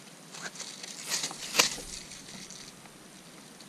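A few light knocks and scrapes of a paddle and bare twigs against a plastic Hunter 285 fishing kayak as it is worked out of the branches, with the sharpest knock a little under two seconds in.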